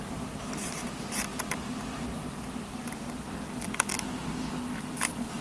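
Steady low background hum with a handful of short, sharp ticks scattered through it, the clearest about three and a half and five seconds in.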